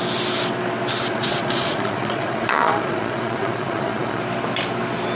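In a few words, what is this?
aerosol spray can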